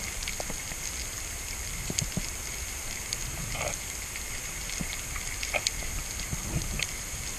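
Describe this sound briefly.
Sea water moving: a steady low rumble with scattered small clicks and knocks.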